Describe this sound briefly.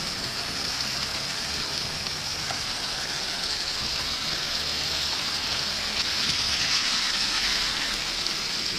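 Steady rushing hiss of water running over the street into a storm drain newly cleared of a leaf blockage.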